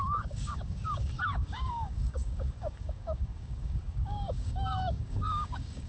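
Bernese mountain dog puppies, five weeks old, whining in many short high-pitched calls that slide down in pitch, crowded together at first and thinning out toward the end.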